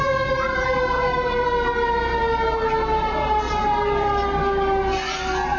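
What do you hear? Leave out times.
Fire apparatus siren winding down, one loud tone whose pitch falls slowly and steadily, over a low steady rumble.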